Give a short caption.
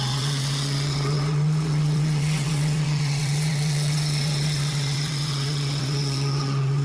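Semi tractor's diesel engine revving up and down repeatedly during a burnout.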